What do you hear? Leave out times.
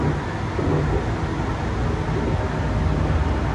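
Tokyu 8500 series electric train running along the line, a steady loud rumble of wheels on rail and running gear with a faint steady whine underneath.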